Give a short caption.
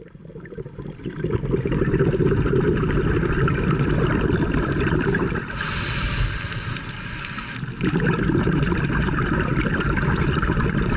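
Scuba breathing through a regulator, heard underwater.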